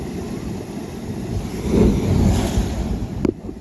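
Kiama Blowhole blowing in heavy swell: sea water surging and spraying up through the rock chasm, swelling about two seconds in. A single sharp click comes a little before the end.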